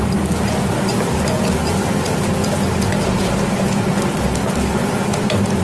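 Diced onions sizzling in hot oil in a frying pan: a steady sizzle with many small crackles and pops of spattering fat, one sharper pop near the end.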